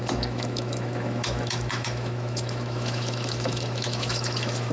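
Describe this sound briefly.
Water trickling and dripping from a cut hot tub bleeder hose, over a steady low hum.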